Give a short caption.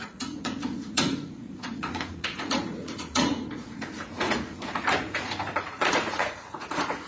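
Paper crackling and rustling as the cover paper is pressed and smoothed onto the heating plate of a PVC-window welding machine, with irregular handling clicks against the machine's metal parts.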